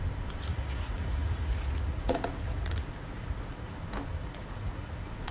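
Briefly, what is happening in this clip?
Scattered small clicks and scrapes of a metal pry tool on a Huawei Ascend G510 smartphone's circuit board and frame as the board is pried loose and lifted out, over a steady low hum.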